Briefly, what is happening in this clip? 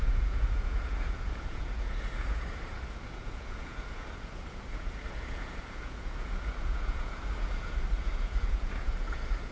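Wind rumbling on the microphone over the wash of water along the hull of a wooden sailboat under sail.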